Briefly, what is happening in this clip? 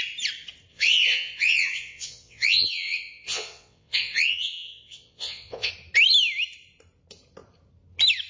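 Rainbow lorikeet whistling.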